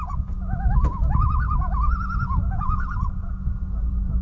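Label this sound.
waterbird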